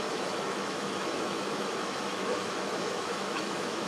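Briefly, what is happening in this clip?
Steady, even noise with a faint hum through it and no distinct events or thunder.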